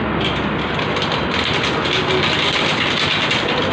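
Seasoning flakes being sprinkled by hand from a sachet onto a plate of instant noodles: a faint, fast crackle of fine ticks that gets busier about one and a half seconds in.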